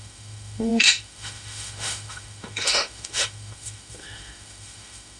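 Glazed ceramic tiles clinking and scraping as one is picked up and handled, with a sharp clink about a second in and softer scrapes a couple of seconds later, over a low steady hum.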